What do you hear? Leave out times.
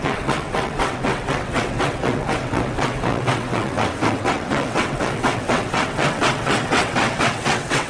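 Steam locomotive working hard as it passes.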